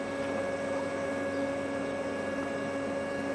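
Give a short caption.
Steady electrical hum made of several constant tones.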